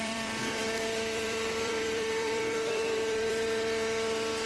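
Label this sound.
baler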